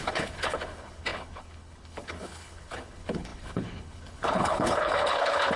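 A few scattered knocks as a rider shifts his weight on a bicycle, then, about four seconds in, a loud, rough, fast rattling scrape as the bicycle moves forward on the concrete.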